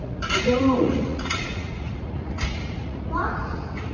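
Three sharp metallic clicks, about a second apart, as parts are handled at the side of a Field Marshall Series 1 tractor that is not yet running.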